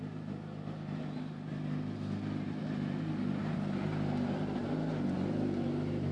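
Engine of a VW Golf hill-climb race car running at low revs as it rolls slowly past close by, a steady rumble growing louder as it comes near.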